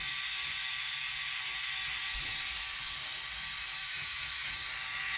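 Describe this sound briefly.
Lego Technic Power Functions electric motors whirring as they drive the plastic gears and mechanisms of a Lego bucket wheel excavator model, with a steady clicking gear clatter. The whine changes in pitch and strength a few times as motors are switched, with a few sharp clicks.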